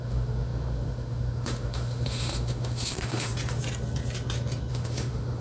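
Cardstock oracle cards being handled: a cluster of light clicks and slides in the middle as a card is moved through the deck, one more click near the end, over a steady low hum.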